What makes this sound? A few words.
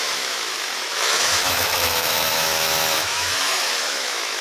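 electric drill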